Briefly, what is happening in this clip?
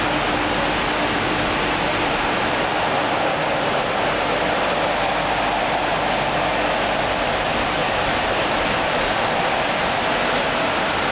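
Automatic car wash in operation: a steady rushing noise of water spray and rotating brushes.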